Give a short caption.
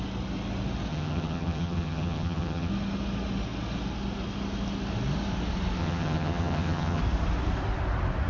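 Boeing 787 jet engines heard during touchdown and landing rollout.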